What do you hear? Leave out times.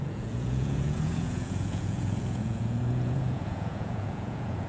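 Jet engines of Boeing 737 airliners on landing approach. The first jet's loud rush of engine noise.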